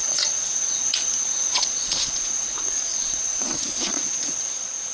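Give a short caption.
Insects chirring in one steady, high-pitched drone.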